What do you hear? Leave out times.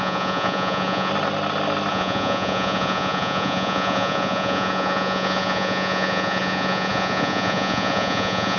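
Small bench metal lathe running at a steady speed, its motor and spindle drive giving an even hum and whine with several fixed tones as the collet chuck spins.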